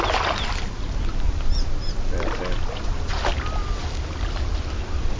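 A hooked Mekong giant catfish splashing at the water's surface while it is scooped up with a small landing net. There are two bursts of splashing, one near the start and a shorter one about three seconds in, over a steady low rumble.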